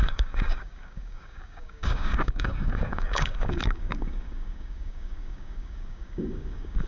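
Water splashing and sloshing against a GoPro camera as it is plunged into lake water with a bass being released. It comes in two bursts about two seconds apart, then gives way to a muffled low underwater rumble.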